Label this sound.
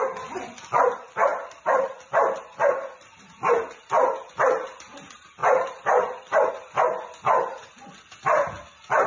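dog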